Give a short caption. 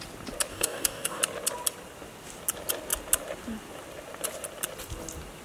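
Chickens pecking grain from hard dirt ground.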